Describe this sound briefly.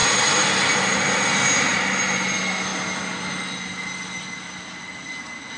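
Twin Williams FJ44-3A turbofans of a Cessna Citation CJ3 running while the jet taxis, a loud high whine with a slowly wavering tone.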